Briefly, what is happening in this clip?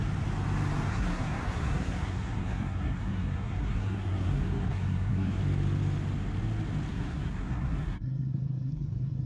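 Straight-piped (catless, muffler-deleted, stock resonator) 2013 Hyundai Genesis Coupe 2.0T turbocharged four-cylinder. It runs first with its pitch rising and falling.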